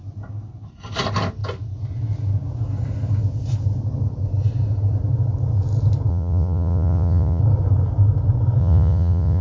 Opening up Woodburn door, flame whoosh building